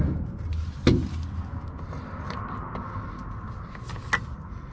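Hands fitting a rubber hose and plastic connectors onto a car's EVAP canister: scattered plastic clicks and rubbing, with a sharp click about a second in and another just after four seconds, over a low steady rumble.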